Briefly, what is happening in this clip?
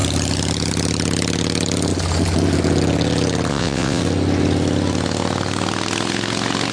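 Sport motorcycle engines revving up and down through the gears as bikes ride one after another through a bend.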